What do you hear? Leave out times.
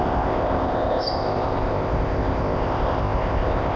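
A steady rushing noise that slowly swells.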